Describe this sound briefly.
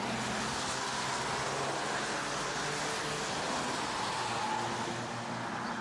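Road traffic on a wet road: a steady wash of tyre hiss and engine drone.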